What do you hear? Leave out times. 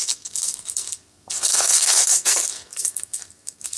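Dry autumn leaves crackling and crinkling under fingers as they are pressed onto a paper page.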